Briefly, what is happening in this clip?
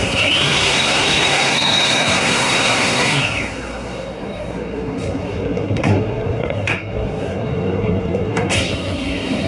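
M7 railcar restroom fixtures in use over a steady train hum.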